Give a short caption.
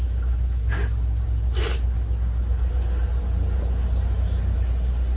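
A steady low rumble throughout.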